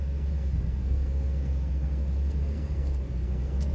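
Steady low rumble of a vehicle's engine and road noise heard from inside the cab while driving, with a faint steady hum above it.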